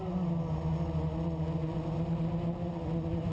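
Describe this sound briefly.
Blade 350 QX quadcopter's four electric motors and propellers buzzing, heard from the camera mounted on the drone itself.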